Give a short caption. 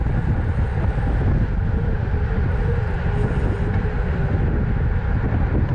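Steady wind rushing over an onboard camera's microphone on a racing road bicycle, with road and tyre noise underneath.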